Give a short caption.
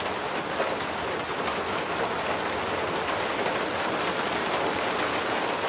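Steady rain falling, a dense hiss of drops with fine scattered patters.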